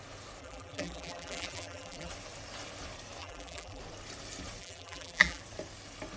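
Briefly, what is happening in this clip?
Minced meat sizzling in oil in a steel pot, stirred with a wooden spoon that knocks against the pot now and then.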